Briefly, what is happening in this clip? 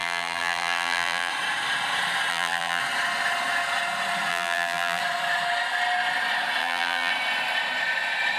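Piko H0 model diesel locomotive pulling a train of coaches past: a steady mechanical drone and whir with the rattle of the wheels on the track.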